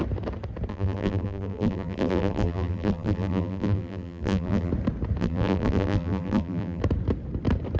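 Aerial fireworks display: shells bursting in a rapid, irregular barrage of bangs, several a second, over a continuous low rumble.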